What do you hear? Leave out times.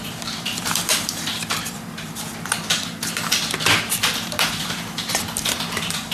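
Irregular small clicks, taps and snaps of a screwdriver and the plastic and metal housing parts of a Samsung Galaxy S5 being handled and pried apart, over a steady low hum.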